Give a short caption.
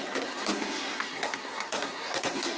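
Aerial fireworks bursting: irregular sharp bangs.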